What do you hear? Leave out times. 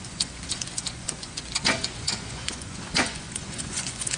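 Metal glazing points being pressed into a wooden window sash with a putty knife: a few sharp clicks.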